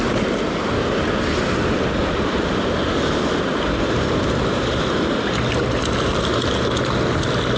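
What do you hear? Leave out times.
River water rushing over a shallow stony run close to the microphone: a steady rush with a few small splashes.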